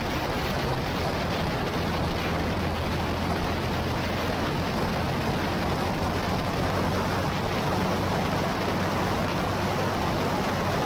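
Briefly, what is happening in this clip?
Motorcycle engine running at road speed under heavy wind rush on the onboard microphone.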